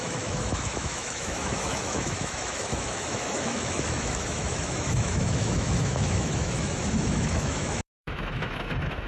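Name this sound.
floodwater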